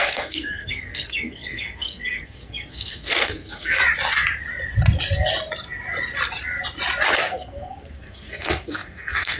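Green fodder grass being cut by hand, stems ripping and swishing in short irregular bursts, with birds chirping faintly in the background.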